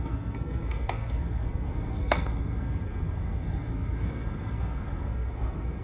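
Steady low background rumble with a few faint clicks and taps, about a second in and again just past two seconds, from a Maybelline Fit Me loose-powder jar and makeup brush being handled.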